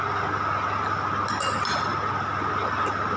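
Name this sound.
spoon and bowl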